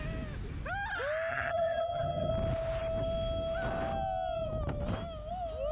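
A rider on a reverse-bungee slingshot ride lets out one long, high-pitched scream held on a steady note for about three and a half seconds, followed near the end by shorter yells. Wind rushing over the microphone from the ride's motion runs underneath.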